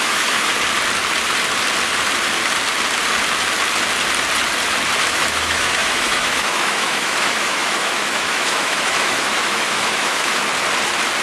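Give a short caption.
Rain falling steadily as a continuous hiss.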